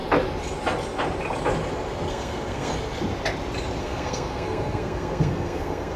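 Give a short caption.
Train rolling slowly over the track, a steady low rumble broken by a handful of sharp, irregular clanks and clicks as the wheels cross rail joints and points.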